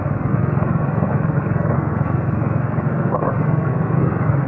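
Motor scooter's small engine running at a steady, even cruise, heard from the rider's seat, with a constant rush of road noise.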